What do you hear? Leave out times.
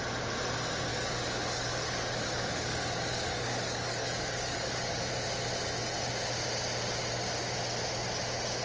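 Bizon Z056 combine harvester running under load while harvesting, its engine and threshing machinery making a loud, steady drone with a low hum beneath.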